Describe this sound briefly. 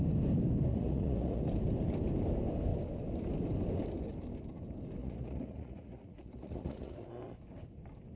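Wind rushing over a helmet-mounted action camera's microphone, mixed with a downhill mountain bike's knobby tyres rolling over dirt and grass at speed.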